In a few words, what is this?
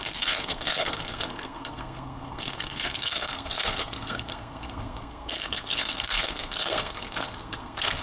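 card pack wrapper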